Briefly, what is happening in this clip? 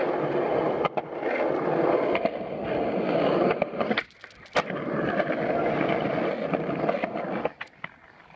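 Skateboard wheels rolling over rough concrete, a loud steady rumble.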